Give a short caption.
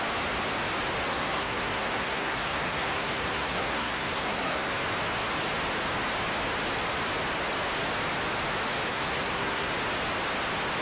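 Loud, steady hiss of static that does not change.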